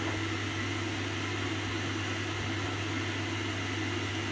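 Steady hiss with a low hum from a pot of water heating on a high gas flame, just short of the boil.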